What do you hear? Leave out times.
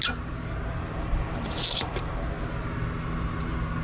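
Hands working a reservoir cap in a car's engine bay: a few sharp clicks and taps.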